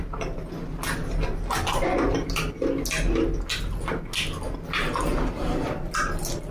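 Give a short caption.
Close-up mouth sounds of eating chicken feet curry and rice by hand: wet chewing and lip smacks.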